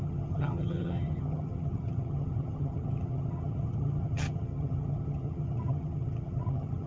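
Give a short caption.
A vehicle engine running with a steady low rumble, with a few sharp clicks scattered through it.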